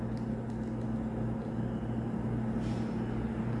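Steady low room hum with a few faint clicks of TI-89 Titanium calculator keys being pressed with the thumbs.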